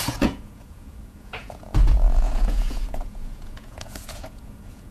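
Handling noises as a paperback manga is lifted out of a cardboard crate: a few brief rustles and clicks, with a low bump about two seconds in.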